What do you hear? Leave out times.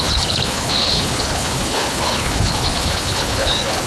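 Small birds chirping in two short, fast trills and a few single high notes, over a low outdoor rumble.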